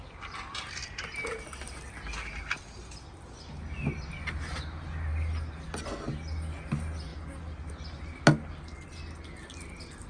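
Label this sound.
bird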